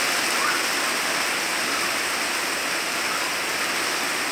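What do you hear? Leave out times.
Heavy rain falling steadily, a loud even hiss.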